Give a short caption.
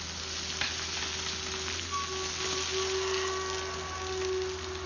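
Caterpillar 322B L hydraulic excavator working coal.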